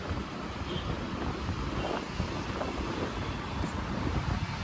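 Wind buffeting the microphone over the steady running of a moving two-wheeler and surrounding road traffic, heard from the pillion seat at road speed.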